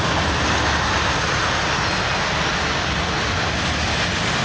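Union Pacific passenger train cars rolling past close by at speed, a steady noise of steel wheels on the rails.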